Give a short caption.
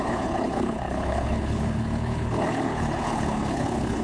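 Large industrial wood chipper's diesel engine running under load while logs and brush are fed into it, with a steady machine noise.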